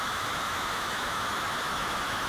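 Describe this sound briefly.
Steady, loud hiss of a noise test signal played through two 6.5-inch car speakers that are high-passed at 100 Hz, so little bass comes through.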